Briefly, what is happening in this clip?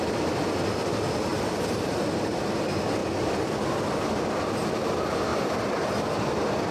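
Pyongyang Metro subway train pulling out along the platform, a steady loud rumble of wheels on rails echoing in the underground station.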